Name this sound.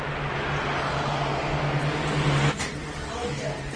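city traffic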